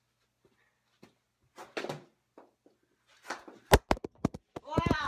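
A couple of sharp, very close knocks about four seconds in, the loudest sound here, as the recording phone is knocked over, followed by a child's exclamation.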